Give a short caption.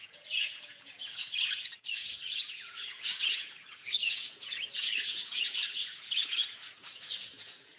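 A flock of budgerigars chattering and warbling, many high chirps overlapping without a break.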